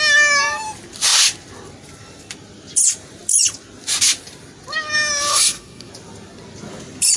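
Hungry cats meowing for food: two drawn-out meows, one right at the start and one about four and a half seconds in, with several short, sharp hissy noises in between.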